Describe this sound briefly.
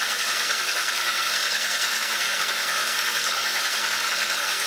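Milling machine running with an end mill taking a steady cut in bronze, a continuous even cutting noise.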